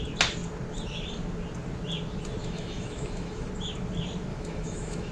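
Hairy woodpecker feeding from a hand, with one sharp peck at the food about half a second in. Faint short bird chirps come and go over a low steady hum.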